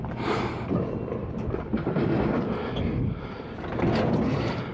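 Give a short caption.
All-metal dishwasher being heaved onto a utility trailer and shoved into place, scraping and knocking against the trailer and the load.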